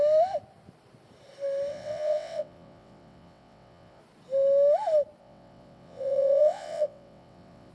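Cupped-hand whistle: air blown across the thumbs into cupped hands, giving four hollow, owl-like hoots, each under a second long, with a pause between pairs. Each note rises slightly in pitch, and most end in a quick upward flick.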